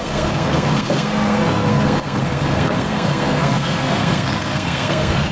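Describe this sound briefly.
A metal spoon scraping and scooping cooked greens and fish out of a non-stick frying pan. There are a few light scrapes over a steady background hum and hiss.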